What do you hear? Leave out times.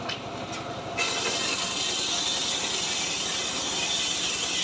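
An engine-driven homemade circular saw (gergaji srekel) is ripping a teak log into planks.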